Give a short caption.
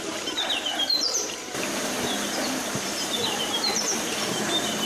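Forest birds calling, many short high chirps and whistles throughout.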